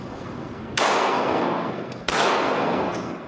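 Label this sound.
pistol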